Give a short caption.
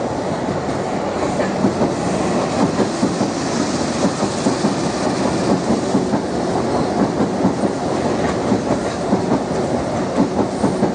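Electric multiple unit passing close below.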